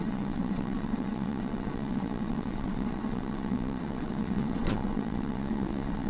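Steady road and engine noise heard inside a moving car's cabin, with one sharp click about four and a half seconds in.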